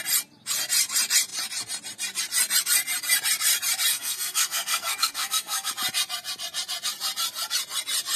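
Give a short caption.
Hand file scraping rapidly back and forth along the edge of a steel great sword blade, sharpening it, in quick strokes that stop briefly a few times.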